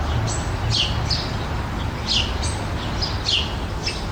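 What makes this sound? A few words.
bird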